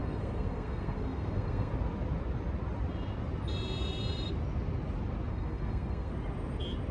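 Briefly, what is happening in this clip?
Steady road-traffic noise from a jammed main road.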